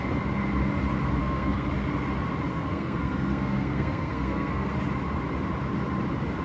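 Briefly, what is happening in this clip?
Hokuso Railway 7500 series electric train running at speed, heard from inside the passenger car.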